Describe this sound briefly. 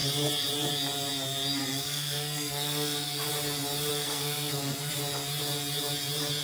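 Pneumatic orbital sander running steadily, its 240-grit disc on a foam interface pad sanding aluminum: a steady hum with a hiss above it and a few faint ticks of the pad on the metal.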